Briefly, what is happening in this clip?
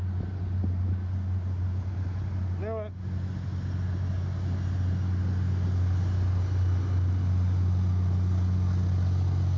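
MBTA F40PH-3C diesel-electric locomotive's EMD 16-cylinder two-stroke diesel working hard as it accelerates a commuter train out of the station.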